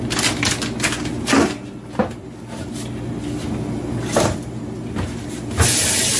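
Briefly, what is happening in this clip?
Kitchen work sounds: scattered clicks and knocks over a steady low hum.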